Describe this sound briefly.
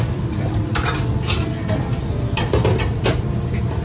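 Restaurant kitchen noise: a steady low rumble from the extractor hood, with scattered sharp clanks of metal ladles and utensils against pots, pans and bowls.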